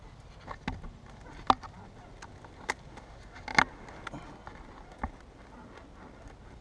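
Handling noises in an off-road buggy's cockpit: about five sharp clicks and knocks, spaced a second or so apart, over a low steady hum.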